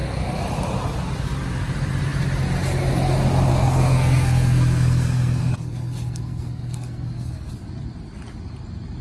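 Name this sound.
traffic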